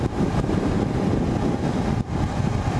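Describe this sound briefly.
Honda CBR500's parallel-twin engine running at road speed, mixed with wind rushing past the microphone.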